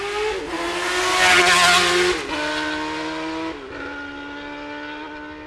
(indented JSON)
{
  "title": "Jacksons Ln, Scarborough, UK - olivers mount road racing ... 2021 ...",
  "date": "2021-05-22 11:53:00",
  "description": "bob smith spring cup ... ultra-light weights qualifying ... dpa 4060s to MixPre3 ...",
  "latitude": "54.27",
  "longitude": "-0.41",
  "altitude": "144",
  "timezone": "Europe/London"
}